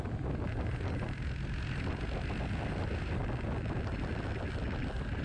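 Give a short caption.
Steady wind noise buffeting the microphone of a camera on a moving motorcycle, over the running of the bike's engine.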